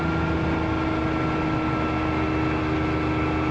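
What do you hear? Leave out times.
A Bell OH-13 Sioux helicopter's piston engine and rotor running steadily, heard from inside the cockpit. The pitch shifts slightly as the helicopter lifts off and climbs.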